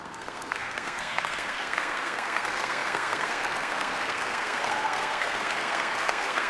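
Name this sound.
applause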